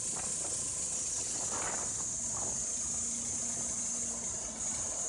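Wood-Mizer LT15 bandsaw mill running on its 15-hp Kohler Pro-15 petrol engine, the band blade sawing through a large pine log. The engine runs steadily under load beneath a steady high hiss from the cut.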